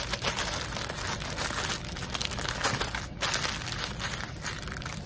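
Small clear plastic bag of diamond-painting drills crinkling as it is handled, busiest for the first three seconds and then quieter as it is smoothed flat on the table.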